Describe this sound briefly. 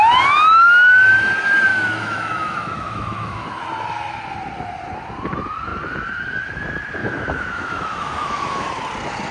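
Fire engine siren on a response run, wailing in a slow repeating cycle.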